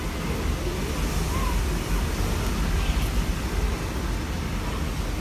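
Gusty wind of an approaching typhoon howling in through an open window screen: a loud, low rumble that swells and eases with the gusts.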